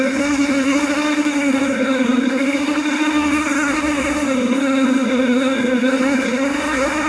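Multirotor drone's electric motors and propellers humming steadily, the pitch wavering slightly up and down as the motor speeds adjust in flight.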